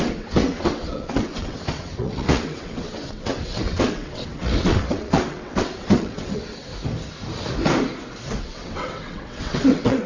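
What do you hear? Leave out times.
Boxing sparring.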